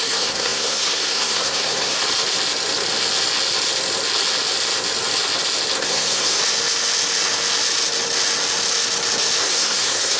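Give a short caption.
MIG welder's arc crackling and sizzling as steel plates are welded together.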